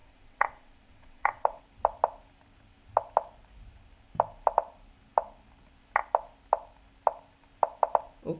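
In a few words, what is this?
chess move sound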